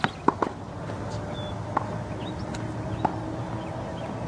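Tennis ball being struck by rackets and bouncing on the court: sharp pops, three close together in the first second, then single ones a little over a second apart, over a steady low hum.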